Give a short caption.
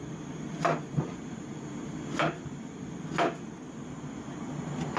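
A large kitchen knife chopping through peeled banana and striking the cutting board.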